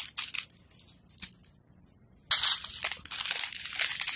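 Small plastic bags of resin diamond-painting drills crinkling as they are handled: a few scattered crackles at first, a brief gap, then steady dense crinkling for the last two seconds.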